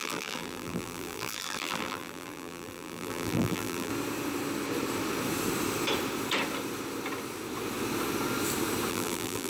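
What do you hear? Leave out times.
Caterpillar tracked excavator backing down the steel ramps of a lowboy trailer: its diesel engine runs steadily while the steel tracks clank and knock against the ramps and trailer deck, again and again at irregular intervals.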